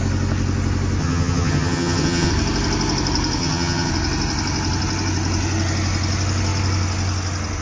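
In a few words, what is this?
car engine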